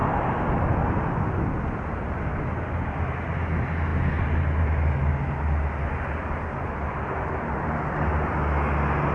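Road traffic and wind noise on the microphone while riding a bicycle, a steady rushing noise, with a low engine hum from a passing vehicle through the middle.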